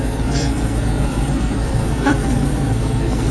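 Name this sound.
vehicle engine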